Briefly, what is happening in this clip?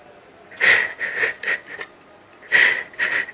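A man sobbing without words.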